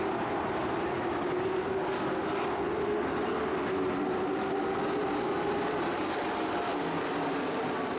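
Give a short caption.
Several dirt-track race pickup trucks' engines running together as the pack races around the oval, a loud, steady drone whose pitch drifts slightly up and down.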